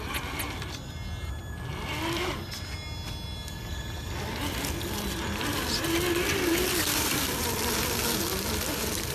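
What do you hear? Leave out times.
Scale RC crawler driving over dry fallen leaves and rock.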